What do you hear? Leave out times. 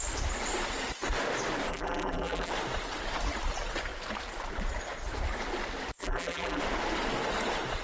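Sea water washing steadily, with small birds chirping high above it in scattered short runs.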